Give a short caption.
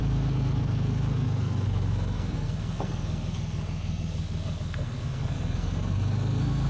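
Diesel dump truck's engine revving up and holding high revs while its hydraulic hoist raises the loaded bed to tip soil. The engine note rises and falls several times.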